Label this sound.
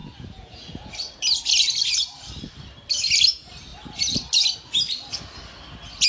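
lovebird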